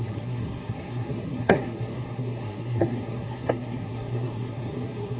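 Metal knocks and clinks as the aluminium crankcase cover of a Briggs and Stratton 19 HP engine is handled and set onto the block: one sharp knock about a second in, then two lighter ones over the next two seconds, over a steady low hum.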